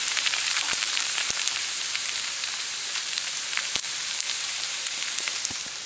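Char kway teow (flat rice noodles with bean sprouts and shrimp) sizzling in a hot wok: a steady hiss with scattered pops and crackles that grows a little quieter toward the end.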